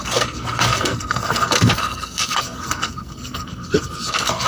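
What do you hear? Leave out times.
Scattered rustles, taps and small clicks of script pages being handled and people shifting at the microphones in a small, deadened recording booth.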